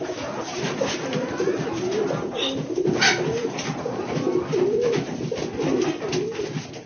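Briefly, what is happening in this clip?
Domestic pigeons cooing, a repeated wavering low coo.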